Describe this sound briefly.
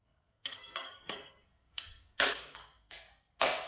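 Hammer blows on a drift held against an axle's steering knuckle, driving a seal into the knuckle.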